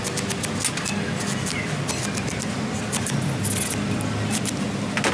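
Small, sharp clicks and taps of hand tools handling phone parts at a workbench, irregular and quick, over a steady low hum.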